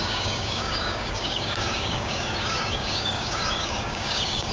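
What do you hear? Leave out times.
A chorus of birds calling, with many short, overlapping chirps and warbles over a steady outdoor background hiss.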